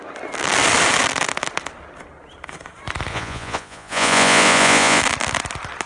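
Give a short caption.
Fireworks display.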